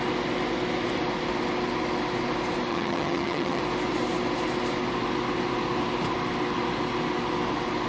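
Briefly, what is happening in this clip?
A steady mechanical hum, with several constant tones over an even noise, unchanging in level.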